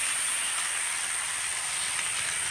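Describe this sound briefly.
Motor and gearing of a brass Katsumi (KTM) C62 HO-scale model steam locomotive whirring as it runs along the track. A steady high whine sits over a hiss of wheels on rail, swelling and dipping as the model moves.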